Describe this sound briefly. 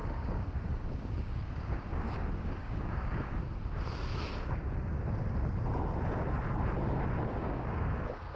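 Strong wind buffeting an action camera's microphone, a steady low rumble, over water churning where the spillway current meets the bay.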